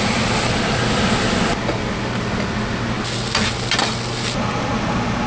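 Food sizzling on a hot charcoal grill and steel griddle, with metal spatulas turning and chopping it. A few sharp clicks of spatula on metal come a little past halfway, over a steady low hum.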